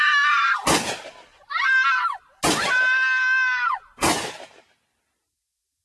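A high-pitched voice screaming in three cries, with three sharp bangs about a second and a half apart between them, then the sound cuts off.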